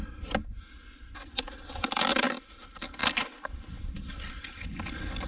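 Birch bark being peeled and torn by hand, an irregular run of crackling tears and scrapes with a few sharp snaps.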